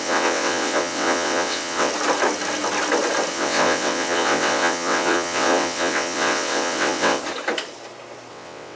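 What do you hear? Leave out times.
Samsung Ecobubble WF1804WPU front-loading washing machine turning its drum on a wash tumble.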